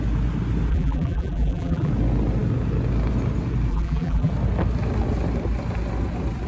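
Steady low rumble of a passenger ferry's engines under way, with wind buffeting the microphone on the open deck. A helicopter flying low overhead joins in toward the end.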